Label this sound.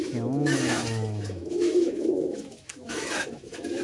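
pigeon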